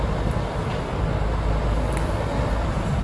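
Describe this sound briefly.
Outdoor street ambience: a steady low rumble of traffic and wind on the microphone, with faint distant voices coming and going.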